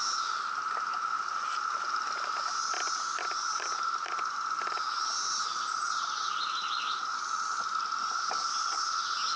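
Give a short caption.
Dense chorus of periodical cicadas.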